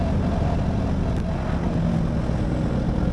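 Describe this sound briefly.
Small motorcycle engine running steadily at cruising speed, its pitch drifting gently up and down with the throttle, over a heavy wind rumble on the action camera's microphone.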